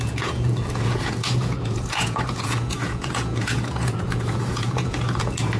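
Plastic blister of a Hot Wheels card being cut open with a snap-off utility knife: a string of sharp, irregular clicks and cracks as the blade works through the plastic, over a faint steady hum.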